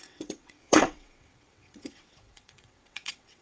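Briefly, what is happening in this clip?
Light clicks and taps of hand work with pliers and a wire hook eye.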